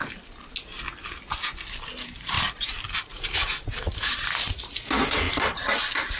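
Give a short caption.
Paper and cardboard packaging of a smartphone box being handled: tissue paper rustling and crinkling in irregular spurts.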